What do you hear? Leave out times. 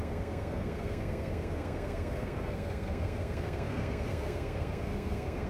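Harbour ferry's engine running under way with a steady low rumble.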